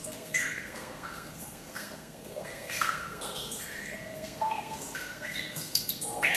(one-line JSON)
{"title": "Namur, Belgique - Underground mine", "date": "2018-12-25 13:00:00", "description": "Short soundscape of an underground mine. Rain into the tunnel and reverb.", "latitude": "50.48", "longitude": "4.97", "altitude": "160", "timezone": "Europe/Brussels"}